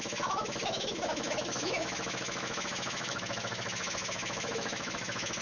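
Cystic fibrosis airway-clearance vest (high-frequency chest wall oscillation 'beating vest') running steadily: its air-pulse generator makes a loud, rapid, even pulsing hum as it shakes the wearer's chest to loosen mucus.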